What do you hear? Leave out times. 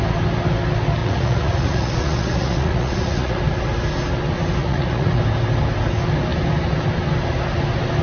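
Kintetsu 1400 series electric train running, heard from inside the front of the car: a steady low rumble from the running gear with a constant hum over it.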